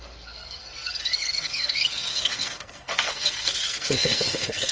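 Axial SCX10 RC crawler's 21-turn Traxxas brushed motor and gear drivetrain whining under throttle, the pitch wavering, louder from about a second in. Near the end a run of quick short revs.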